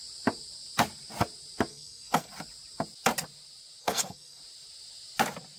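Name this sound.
chopping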